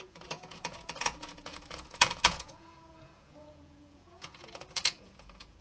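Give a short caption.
Screwdriver and screws clicking and tapping against the sheet-metal chassis of an opened LCD monitor as screws are put back in: a scatter of sharp irregular clicks.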